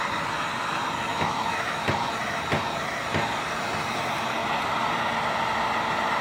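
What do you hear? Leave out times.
Wagner electric heat gun running steadily: an even blowing rush over a low motor hum, aimed at mink-oiled leather boots to melt the oil into the leather.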